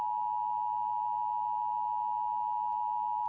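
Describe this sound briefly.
Emergency Alert System signal: three short bursts of warbling data tones.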